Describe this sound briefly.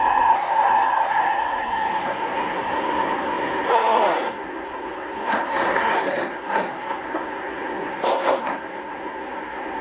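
Electric juicer motor running continuously while spinach is pressed down the feed chute.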